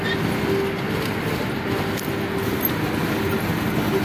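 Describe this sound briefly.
A car's engine and road noise heard from inside the cabin while driving.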